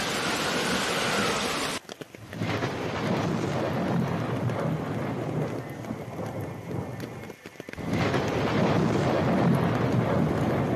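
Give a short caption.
Heavy rain hissing steadily.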